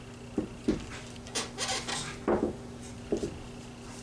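A stretched canvas being shifted by hand on a tabletop: a few light knocks with a scraping rub in the middle, the loudest knock about two and a half seconds in.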